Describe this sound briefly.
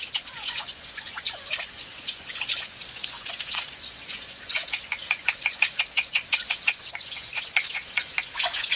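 Water trickling and splashing steadily from a small clay fountain into a shallow pond, with a dense patter of fine drips.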